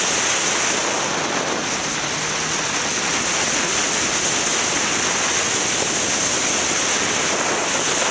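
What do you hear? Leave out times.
Wind rushing over the microphone on a moving motorcycle, a steady dense roar, with the motorcycle's engine faint beneath it, its pitch shifting a few times.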